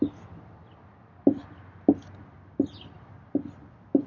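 Dry-erase marker drawing on a whiteboard: six short, sharp strokes spaced about a second or less apart.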